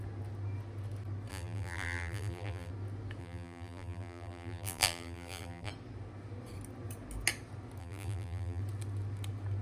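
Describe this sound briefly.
Kitchen work over a steady low hum.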